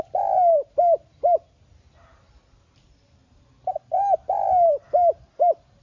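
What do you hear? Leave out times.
Spotted dove cooing.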